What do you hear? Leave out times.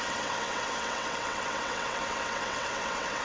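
Bench belt sander with a 60-grit belt running steadily.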